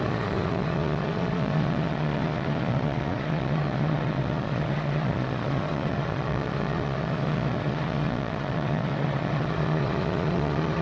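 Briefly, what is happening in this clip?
Husqvarna Svartpilen 401's single-cylinder four-stroke engine running steadily while cruising, over a constant rush of wind and road noise.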